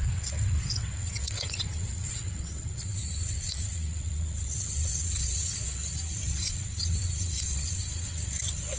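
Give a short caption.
Outdoor ambience of a steady high-pitched insect drone over a low rumble.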